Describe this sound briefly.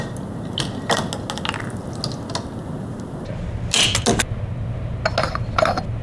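A chain-reaction contraption of lab glassware, PVC pipe and marbles running step by step: scattered mechanical clicks and knocks.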